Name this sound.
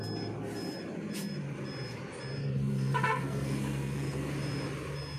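vehicle engine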